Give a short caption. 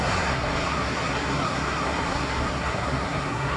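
The bucket truck's International DT466 turbo diesel runs steadily, driving the hydraulics that lower the Altec aerial boom, with a high steady whine over the engine hum.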